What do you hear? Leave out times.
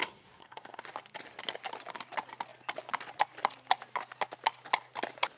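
Hooves of two ridden horses clip-clopping on a paved lane as they walk past, many quick uneven strikes overlapping.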